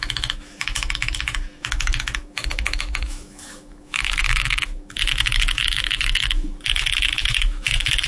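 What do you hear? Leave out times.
Typing on a Bakeneko60 mechanical keyboard with an aluminium plate and no foam, fitted with lubed and filmed Thic Thock Marshmallow linear switches on 60 g springs and GMK ABS keycaps.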